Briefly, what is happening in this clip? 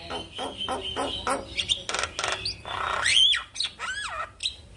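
Javan myna singing: rapid, harsh clicking chatter in three runs with short breaks between.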